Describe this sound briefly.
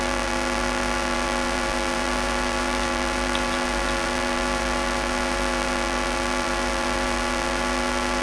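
Steady electrical mains hum with many overtones, running evenly throughout, with a few faint isolated clicks.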